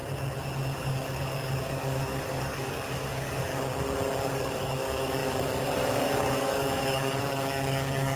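Quadcopter's electric motors and propellers buzzing in flight, a steady multi-tone whine over a low hum, growing louder about halfway through as it climbs and passes close.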